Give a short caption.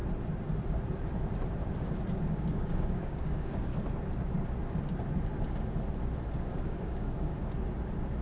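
Steady engine and road noise inside a lorry's cab cruising on the motorway, a low even rumble with a few faint clicks scattered through it.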